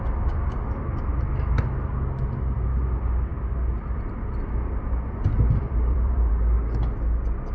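Small, irregular ticks and clicks of a precision screwdriver turning the pentalobe screws in the bottom edge of an iPhone 12 Pro Max, over a low steady hum.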